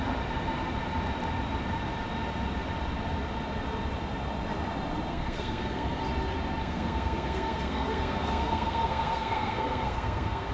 Hackescher Markt S-Bahn Stop
Berlin, Germany